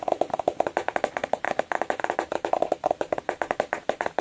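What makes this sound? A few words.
hairbrush bristles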